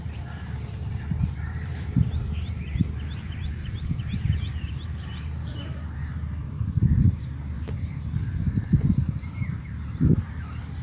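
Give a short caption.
Steady, shrill drone of an insect chorus at two high pitches, with a few dull low thumps scattered through it.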